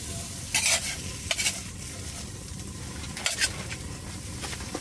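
Food sizzling in a frying pan over a steady low rush, with a few sharp clinks of a utensil against the pan.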